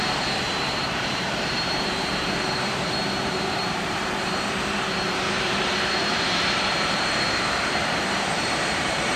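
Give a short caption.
Jet airliner engines running steadily: an even rush of engine noise with a few steady high whining tones over it.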